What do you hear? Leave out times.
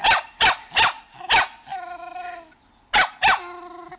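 Shetland sheepdog barking at another dog: a run of sharp barks.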